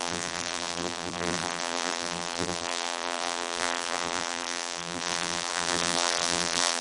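Sea waves washing against shore rocks, with wind buffeting the microphone.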